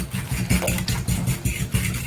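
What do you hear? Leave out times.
A spoon rapidly beating egg and milk in a glass bowl.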